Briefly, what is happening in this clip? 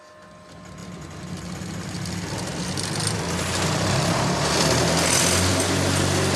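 Electric motor driving a compressor, started from a variable speed drive set to 50 Hz.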